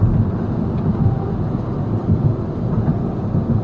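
Steady low rumble of a car's engine and road noise heard from inside the cabin, driving in slow highway traffic.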